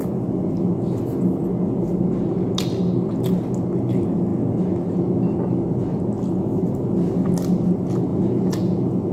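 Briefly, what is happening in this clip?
Someone eating fried chicken and rice by hand: scattered small clicks and smacks from chewing and from fingers picking at the food, over a steady low hum.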